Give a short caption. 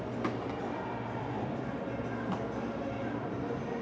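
Baseball bat striking pitched balls in batting practice.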